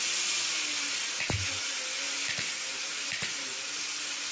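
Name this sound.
nail gun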